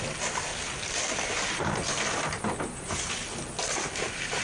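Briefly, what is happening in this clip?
Shovels scraping and digging into sand and gravel, with irregular knocks and clatters of stones and tools, as workers load wheelbarrows by hand.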